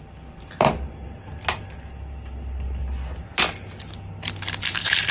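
Two sharp taps of cards being handled on the table, about a second in and again past three seconds, then the crinkling of a foil Double Masters booster pack wrapper as it is picked up from the row of sealed packs near the end.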